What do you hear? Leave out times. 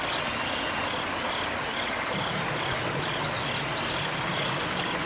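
Outdoor insect chorus: a steady pulsing trill.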